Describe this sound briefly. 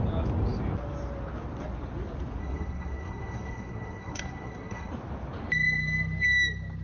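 Mitsubishi Lancer Evolution VI's turbocharged four-cylinder engine running.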